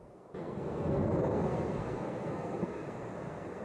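Volcanic eruption rumble: a deep, noisy rumble that starts abruptly about half a second in, swells to a peak within the next second, then slowly eases off.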